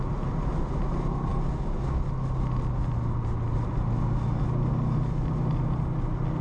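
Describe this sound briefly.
Car engine under load, heard from inside the cabin, running at roughly 4,000 to 5,000 rpm.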